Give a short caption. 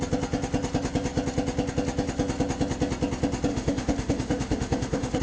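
Pneumatic lift drive of an ATEX drum tipper running steadily under air power with a fast, even pulsing, raising a full drum on its carriage.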